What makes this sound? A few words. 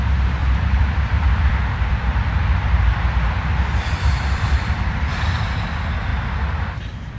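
road traffic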